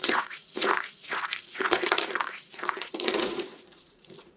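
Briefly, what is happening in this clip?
Dry soap curls crushed and crumbled in the hands.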